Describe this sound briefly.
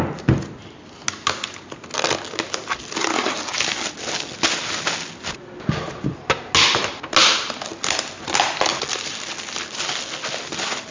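Plastic packaging bags crinkling and rustling as equipment is unwrapped, in irregular bursts with some tearing. Occasional dull thuds as the gear is handled and set down.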